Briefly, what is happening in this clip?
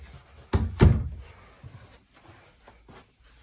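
Wooden wardrobe doors in a camper being swung open and shut, knocking and thudding against their frames and latches.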